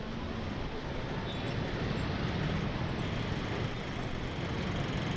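Steady road traffic noise: a dense, even rumble with no single event standing out.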